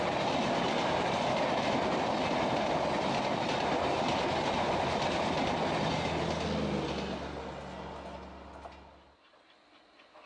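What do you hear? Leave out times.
Passenger coaches rolling past at speed, wheels clattering over the rail joints, fading away.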